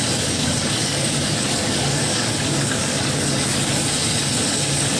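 Fuchka puris deep-frying in very hot oil: a steady sizzling hiss.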